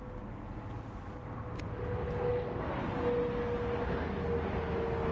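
A steady engine drone with a constant hum, growing louder over several seconds. A car door is opened, with a couple of light clicks.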